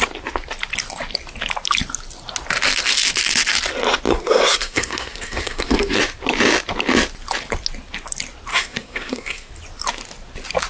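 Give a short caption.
Close-miked eating: a slice of bread dipped in tomato-and-egg sauce with stretchy cheese being bitten and chewed, with wet, sticky mouth sounds and crunches.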